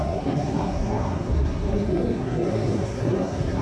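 1/12-scale electric RC pan cars with 13.5-turn brushless motors running laps, their high motor whine rising and falling as they accelerate and brake, under indistinct voices.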